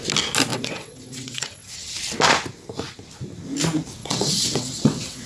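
A few sharp taps or knocks with light rustling between them; the loudest tap comes about two and a half seconds in.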